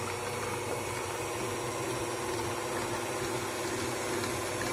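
Electric stand mixer (white tilt-head, 300 W) running steadily on low speed, its motor humming as the wire whisk beats a cocoa pastry-cream base while hot milk is poured in.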